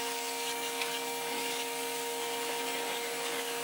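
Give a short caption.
Pressure washer running steadily: a constant pump whine under the hiss of the water jet spraying over a dirt bike's frame and engine.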